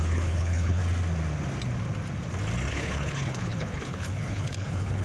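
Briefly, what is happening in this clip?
Vehicle engine running, heard from inside the cabin while driving.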